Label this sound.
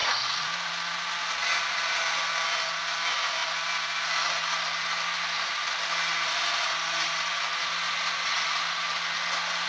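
power tool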